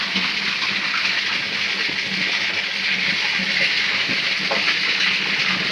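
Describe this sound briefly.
Steady hiss of running, trickling water over a low steady hum, with scattered faint crackles, as from a tank's water circulation and pump.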